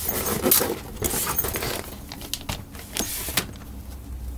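Plastic packaging crinkling and rustling as headphones are handled in their box, in irregular bursts with one sharp, loud crackle about a second in, quieter near the end.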